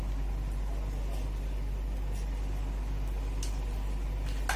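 Steady low hum, with a few faint clicks and a short sharp sound just before the end.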